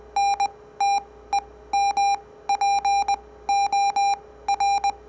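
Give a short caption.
Morse code (CW) at 15 words per minute, played through a speaker as a square-wave audio tone keyed on and off in dots and dashes, with a steady faint hum underneath.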